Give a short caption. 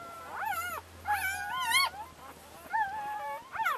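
Newborn Labrador retriever puppies whimpering and squealing: many short, high-pitched cries that rise and fall, coming one after another and sometimes overlapping, as the litter jostles to nurse.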